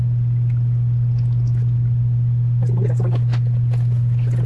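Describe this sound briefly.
Plastic quart oil bottles being handled at an engine's oil filler.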